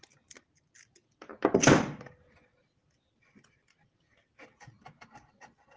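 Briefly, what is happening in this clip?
Adjustable wrench and locking pliers clinking, knocking and scraping against the drive coupler on an Oster blender's motor shaft as it is unscrewed, with the motor held by hand. Irregular metallic clicks and knocks throughout.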